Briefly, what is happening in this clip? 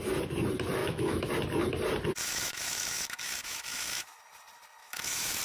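Steel Iron Will single-bevel broadhead stroked back and forth over oiled 1500-grit abrasive paper on a glass plate: a scratchy rubbing of the blade polishing out its factory machine marks.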